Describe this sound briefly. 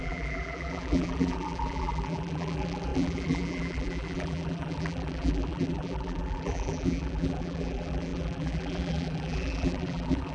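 Electric commuter train running past a platform in an underground station.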